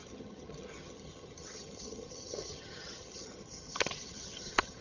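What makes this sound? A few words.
room tone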